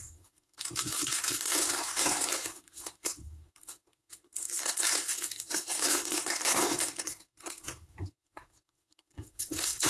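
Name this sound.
card pack wrapper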